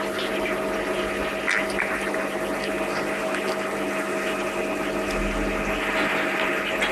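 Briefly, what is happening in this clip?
Steady electrical hum of a reef aquarium's pumps over an even hiss of moving water.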